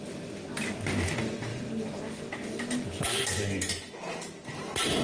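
A knife scraping and knocking against a charred cow's foot on a bamboo tray, a few short scrapes and clicks. About five seconds in a portable gas stove is lit with a sharp click, and its burner catches with a steady rushing flame.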